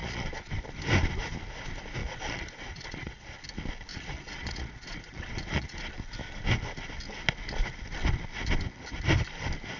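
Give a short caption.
Mountain bike riding on a dirt trail, heard through a GoPro's microphone: wind buffeting the mic, with the bike rattling and thumping irregularly over the rough ground.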